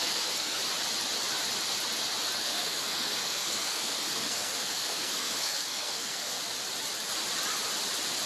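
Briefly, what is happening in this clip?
Heavy rain falling steadily, a dense even hiss of drops on wet ground and standing puddles.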